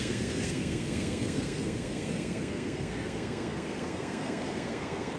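Sea surf breaking and washing up the beach, mixed with wind buffeting the microphone: a steady, deep rumbling noise that eases a little near the end.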